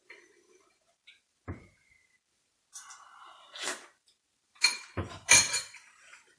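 A metal spoon clinks once against a ceramic bowl, with a short ring. A breathy rush follows, then a run of loud coughing and gasping from a boy who has a mouthful of very hot chilli.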